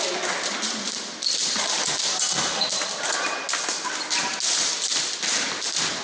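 Irregular taps and thuds of sports shoes on a sports-hall floor as players shuffle and step through table tennis footwork drills.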